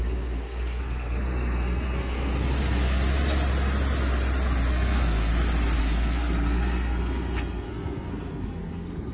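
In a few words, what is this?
bulldozer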